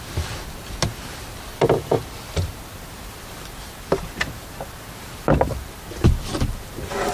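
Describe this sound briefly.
Wooden crate and wooden boards being handled: scattered taps, clicks and sharp knocks as things are moved and set down.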